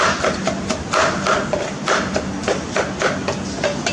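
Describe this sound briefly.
Wooden muddler pounding cucumber in a stainless steel cocktail shaker tin.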